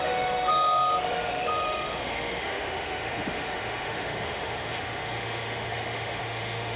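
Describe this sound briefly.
Tracked forestry mulcher clearing brush.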